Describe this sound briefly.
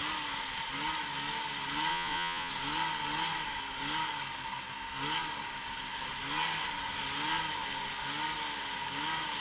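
Arctic Cat ZR 6000 El Tigre snowmobile's 600 cc two-stroke twin running under way.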